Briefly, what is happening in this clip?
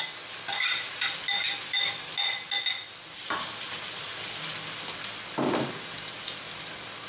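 Jackfruit chunks sizzling as they are sautéed in a stainless steel pan.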